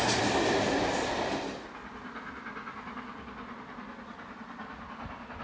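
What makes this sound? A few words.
steam train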